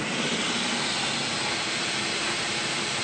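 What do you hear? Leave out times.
A few knocks and clicks.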